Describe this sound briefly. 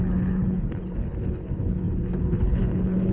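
Mazda MX-5 race car's four-cylinder engine at racing speed, heard from inside the cockpit under heavy wind and road rumble.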